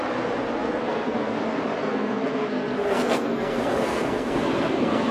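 Pack of NASCAR Cup Series stock cars with V8 engines running flat out in a tight draft, a steady, dense engine drone that grows slightly louder. Two short sharp noises cut in about three seconds in, during the multi-car wreck.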